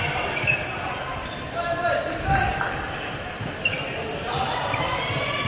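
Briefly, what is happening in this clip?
Futsal game sounds in a large echoing sports hall: players calling and shouting to each other, with occasional thuds of the ball being kicked and bouncing on the wooden court.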